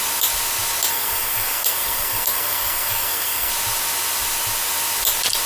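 About six computer mouse clicks, single and unevenly spaced, over faint room tone.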